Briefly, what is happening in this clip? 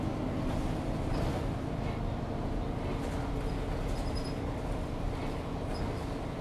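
Mercedes-Benz O530 Citaro city bus's diesel engine running, heard from inside the passenger compartment.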